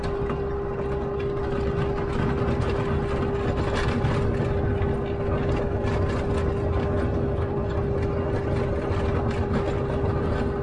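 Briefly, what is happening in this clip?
Kubota MX5400 utility tractor's diesel engine running steadily with a constant whine, while its rear blade scrapes snow and gravel with a scatter of rough scraping clicks.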